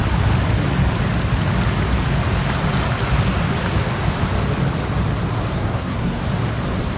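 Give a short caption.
Shallow rocky stream running and splashing over stones.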